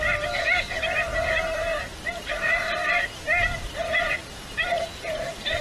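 A pack of beagles baying in repeated, overlapping calls as they run a rabbit's track.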